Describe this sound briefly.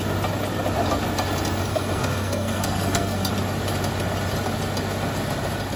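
Komatsu D85EX crawler bulldozer's diesel engine running while it works, a steady low drone whose pitch shifts as the load changes.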